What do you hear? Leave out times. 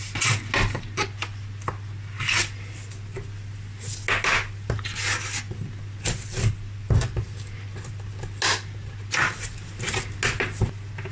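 Paper handling on a stamping platform: a sheet of cardstock slid and positioned, with scattered light taps and clicks as small holder pieces are set down on the plate, a few of them louder.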